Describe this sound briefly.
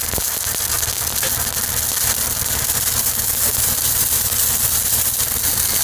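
Stick-welding (SMAW) arc crackling and sizzling steadily as the electrode burns along a steel pipe joint, with many fine pops. A steady low hum runs underneath.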